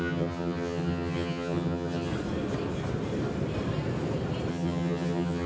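Steady metro station ambience: a continuous low rumble with the indistinct voices of people passing.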